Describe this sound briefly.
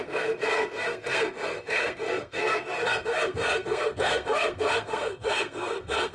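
Hand hacksaw cutting notches in plywood.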